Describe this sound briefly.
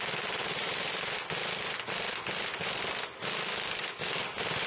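Impact wrench hammering, driving the forcing screw of a heavy-duty U-joint puller to press a universal-joint bearing cap out of a driveshaft yoke. It comes in short bursts.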